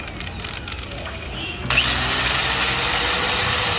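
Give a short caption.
DeWalt 710 W angle grinder on its first test run.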